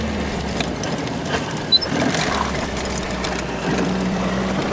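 Alfa Romeo Alfasud driven over a rough dirt track, heard from inside the cabin: the flat-four engine running steadily under a constant rattle and clatter of the body and loose parts.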